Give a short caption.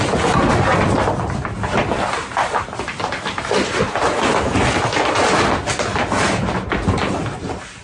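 Fabric bed of an ultralight camping cot rustling and swishing as it is shaken out and handled.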